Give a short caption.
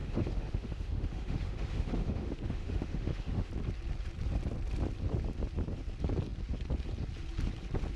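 Wind buffeting the microphone of a GoPro action camera on a cross-country mountain bike being ridden on a dirt fire road. Under it run the rumble of the tyres on dirt and the steady clicking and rattling of the bike over the rough surface.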